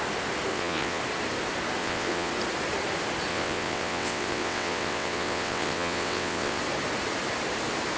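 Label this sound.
rain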